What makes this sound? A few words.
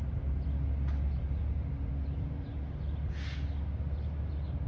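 garbage truck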